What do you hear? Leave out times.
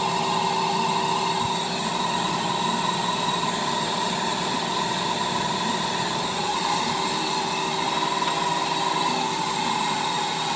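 Old Wang computer running: a steady machine hum and whir with several held tones.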